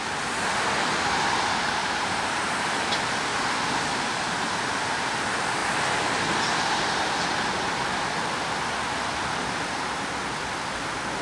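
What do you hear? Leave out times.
Road traffic: cars passing by over a steady hum of traffic noise.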